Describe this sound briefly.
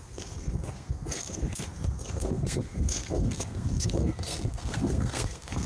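Handling noise from a phone being carried and jostled: a low rumble with irregular knocks and clicks, some of them footsteps.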